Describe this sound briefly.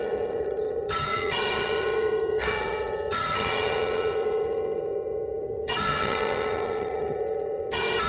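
Church bells in an open steel bell frame ringing a call to prayer.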